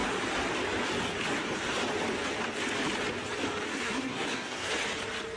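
An industrial twin-shaft shredder grinds a large rubber tyre between its rotating cutter discs: loud, continuous grinding and crunching with a steady hum under it.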